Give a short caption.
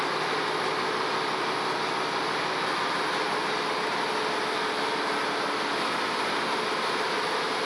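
Loud, steady din of a bulk carrier's engine room, with machinery running continuously: a dense rush of noise with a steady hum in it.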